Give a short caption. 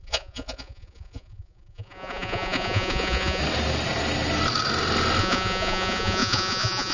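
Metal lathe running with a tool bit turning down a G-10 ferrule on a carbon fiber cue shaft, giving a steady machine hum with repeated high-pitched cutting passes.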